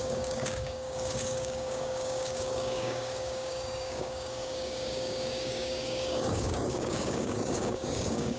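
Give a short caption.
Vacuum cleaner running with a steady whine as its hose nozzle sucks confetti, glitter and paper scraps off carpet.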